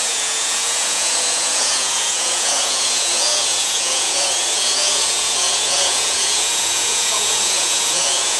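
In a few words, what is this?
drone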